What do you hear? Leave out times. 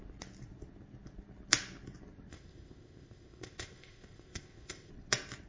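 Thin wax candle burning tilted over a bowl of water, with molten wax dripping into the water.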